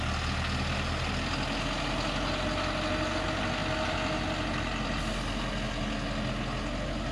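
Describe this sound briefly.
Engine of a heavily loaded timber truck pulling slowly through mud on a dirt track, running steadily under load.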